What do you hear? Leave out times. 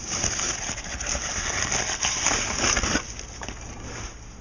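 A thin plastic protective bag crinkling and rustling as a camcorder is pulled out of it.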